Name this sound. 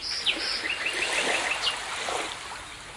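birds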